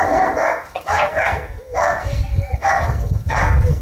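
Embden goose honking repeatedly, five or so loud honks in quick succession.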